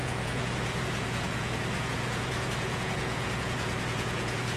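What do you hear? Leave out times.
Old Frick sawmill running steadily, its large circular head saw spinning free without cutting, a constant machine hum at an even level.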